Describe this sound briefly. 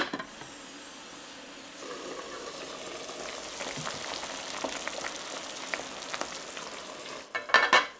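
Wine-and-stock liquid simmering in a stainless steel sauté pan, a steady bubbling hiss. Several sharp metal clinks come as tongs and a lid meet the pan.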